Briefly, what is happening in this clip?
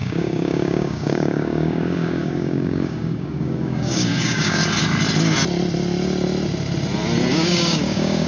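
Dirt bike engines revving on a dirt track, their pitch rising and falling over and over as the riders open and close the throttle.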